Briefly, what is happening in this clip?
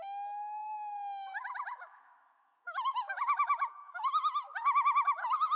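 A high, bird-like whistling: two held tones.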